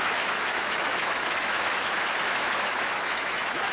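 Live audience applauding, a steady even clapping.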